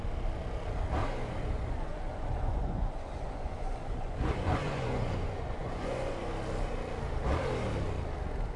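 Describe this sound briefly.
Yamaha MT-07's parallel-twin engine, ridden and accelerating, rising in pitch and dropping back several times as it revs up and shifts gears.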